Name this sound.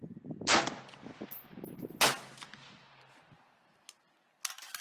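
rifle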